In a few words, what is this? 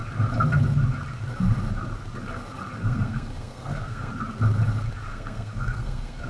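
boat hull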